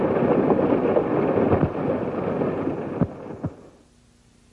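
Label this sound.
noise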